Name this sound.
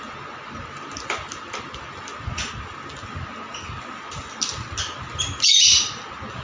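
lovebird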